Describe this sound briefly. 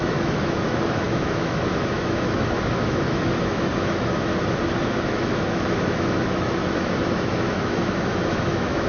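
Steady hum and hiss of laboratory equipment and ventilation.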